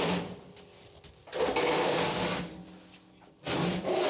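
A plastic bag crinkling as it is handled, in three separate bursts about a second long each, with quieter gaps between.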